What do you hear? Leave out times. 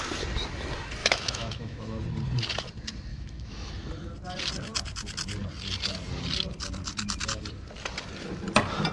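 Hammer driving a nail into a wooden board.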